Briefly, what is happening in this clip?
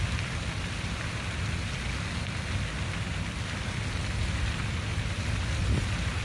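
Water fountain splashing steadily, a continuous hiss of falling water over a deep rumble.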